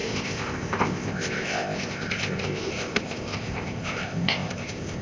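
Soft gritty rustling and scattered light ticks of a fried donut being rolled and pressed in granulated sugar on a plate.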